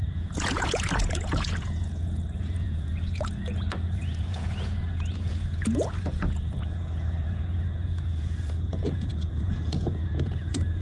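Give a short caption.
Scattered knocks, clicks and rattles as a flounder and fishing gear are handled inside a fishing kayak, over a steady low hum.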